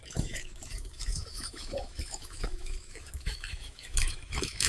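Plastic bubble wrap crinkling and rustling as a wrapped item is worked out of a cardboard box, in a steady run of irregular crackles. There are louder rustles about four seconds in and again near the end.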